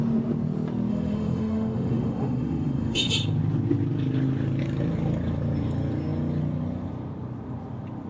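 A motor vehicle's engine running nearby, a low wavering drone that fades away near the end. About three seconds in there is a short, high double chirp.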